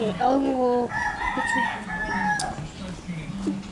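A rooster crowing once: a few short notes, then one long held note about a second in.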